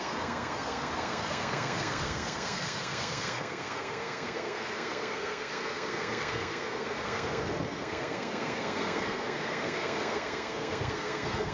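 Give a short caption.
South Western Railway Desiro electric multiple units running on the line.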